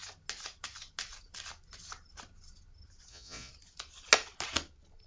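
Cards being handled: a run of short, crisp flicks and rustles, about two a second, as a card is drawn from the deck, with two louder snaps about four seconds in.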